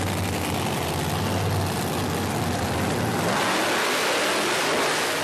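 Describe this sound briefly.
A Hemi-engined drag car run at high revs through a burnout.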